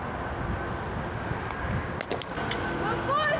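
Steady outdoor field noise, with a few sharp clicks about two seconds in and high rising-and-falling calls starting near the end.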